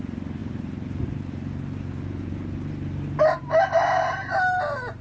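A rooster crowing once, a single call of nearly two seconds that is the loudest thing here, over steady rain hiss.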